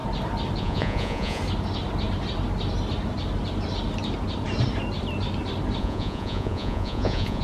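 A steady run of short, high chirps, about four a second, repeated evenly over a steady outdoor background.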